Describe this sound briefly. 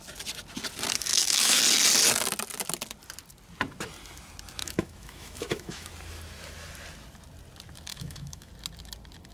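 Fabric sound-insulation jacket on an air-conditioner compressor being pulled open and wrapped shut by hand.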